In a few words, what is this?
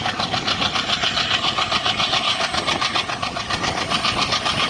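train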